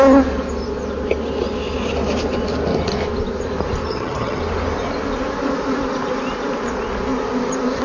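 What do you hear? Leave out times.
Steady hum of a honeybee colony flying around an open hive.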